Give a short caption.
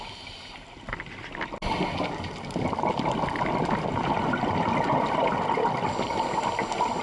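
Scuba divers' regulator bubbles heard underwater.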